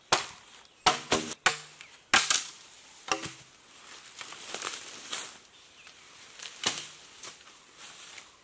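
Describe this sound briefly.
Bamboo being worked with a machete among dry bamboo leaves.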